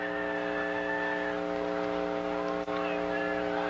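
Steady multi-pitched electrical buzzing hum on the old broadcast audio, unchanging throughout, with a single faint click near the end.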